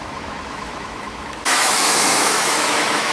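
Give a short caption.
Road traffic rumbling steadily.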